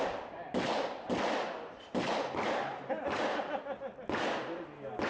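A string of eight pistol shots fired during a timed IDPA stage, roughly half a second to a second apart, each followed by a fading echo.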